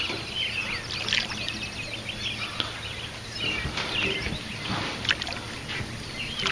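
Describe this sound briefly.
Hooked largemouth bass splashing at the water's surface while being played on the line: a few short splashes. Birds chirp in the background.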